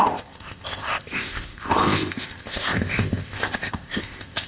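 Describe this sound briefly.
Boston terrier making short, excited vocal bursts while playing with a plush crab toy, with scuffling on the rug.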